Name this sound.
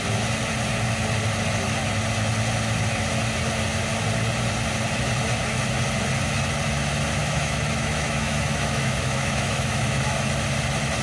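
jet engine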